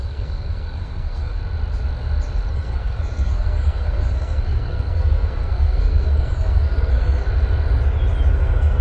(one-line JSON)
{"title": "Moorlinse, Berlin-Buch, Deutschland - birds, trains and airplanes", "date": "2019-05-09 20:55:00", "description": "an amazing variety of birds at Moorlinse, a few Cranes (german: Kraniche) can be heard in the beginning. Starlings chatting and shitting above me... after a few minutes, a freight train is passing by, causing a heavy impact on the soundscape. Low frequency energy becomes physically perceptible\n(Sony PCM D50, DPA4060)", "latitude": "52.63", "longitude": "13.49", "altitude": "55", "timezone": "Europe/Berlin"}